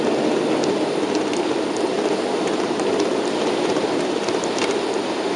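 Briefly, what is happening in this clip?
Inside a moving shuttle bus: steady engine and road noise, with tyres on a wet road and scattered light ticks.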